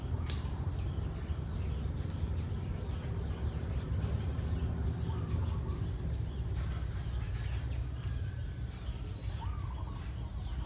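Scattered bird chirps over a steady low rumble of outdoor background noise.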